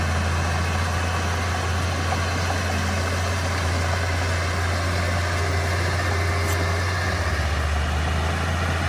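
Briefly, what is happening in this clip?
Mitsubishi BD2F bulldozer's diesel engine running steadily with a low drone.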